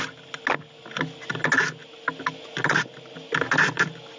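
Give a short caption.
Cordless impact wrench run in short bursts to back out bolts from an outboard engine block, with metal parts clinking in between, over a faint steady hum.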